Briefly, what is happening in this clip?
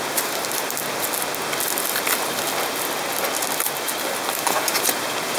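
Handling noise from a plush toy being turned over and worked at by hand.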